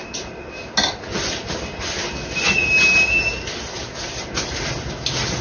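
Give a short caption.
Cutlery and dishes clinking at a meal table.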